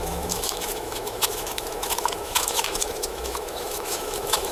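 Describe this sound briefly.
Close-up handling of masking tape around a brake caliper's piston bore: tape crackling and tearing, with sharp ticks and scrapes of a thin metal tool against the caliper.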